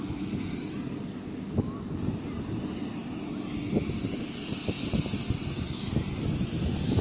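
Jet aircraft engine noise: a steady rumble with a wavering high whine, and a few knocks, the loudest near the end.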